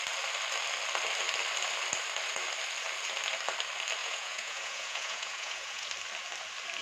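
Freshly chopped spinach sizzling in hot oil in a kadai, a steady hiss with scattered small crackles, easing a little toward the end.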